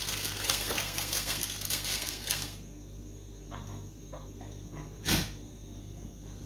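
Clear plastic bag of sump bolts crinkling for about three seconds as bolts are picked from it, then a few light clicks, the loudest about five seconds in, as bolts are set into the sump's holes. A steady low hum runs underneath.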